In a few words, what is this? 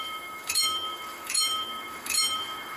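level crossing bell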